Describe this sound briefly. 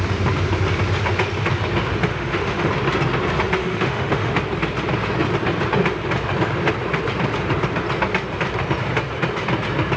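Running noise inside the cab of a Pennsylvania Railroad E8 diesel locomotive on the move.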